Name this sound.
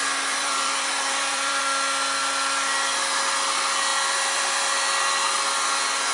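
heat gun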